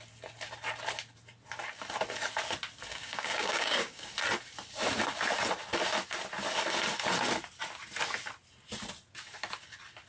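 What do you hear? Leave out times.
A padded paper mailer is cut open with scissors, and the packets inside are handled. The result is irregular bouts of crinkling, rustling and tearing of paper and plastic packaging, with sharp snaps and short quiet pauses.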